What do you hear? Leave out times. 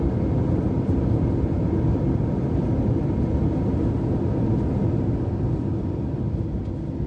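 Airbus A321 after landing, heard inside the cabin.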